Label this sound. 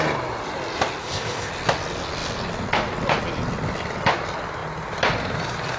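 model airplane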